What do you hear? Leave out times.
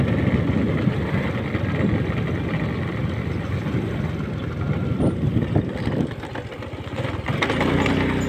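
Motorcycle running at road speed, with wind buffeting the microphone.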